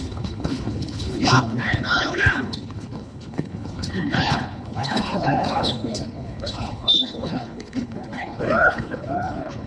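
Basketball players and spectators calling out and shouting during play, with a basketball bouncing on the court. A brief high-pitched sound about six and a half seconds in is the loudest moment.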